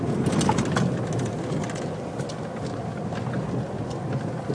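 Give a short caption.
Pickup truck driving off-road over rough desert dirt, heard from inside the cab.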